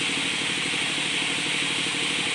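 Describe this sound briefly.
Sawmill saw and its motor running steadily as balsa timber is fed through and cut.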